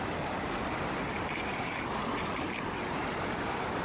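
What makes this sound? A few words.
creek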